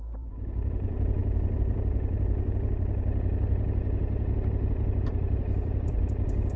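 Yamaha Ténéré 700's parallel-twin engine running with a steady low rumble, which comes up louder about half a second in. From about five and a half seconds in, a quick run of sharp ticks sits over it.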